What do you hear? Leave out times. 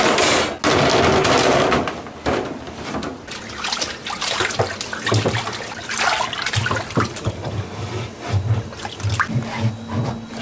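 Water running from a tap into a sink.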